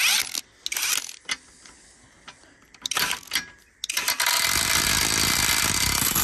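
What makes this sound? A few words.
impact wrench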